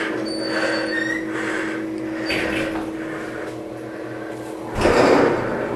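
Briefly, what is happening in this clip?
Otis hydraulic elevator in motion, heard from inside the car: a steady hum.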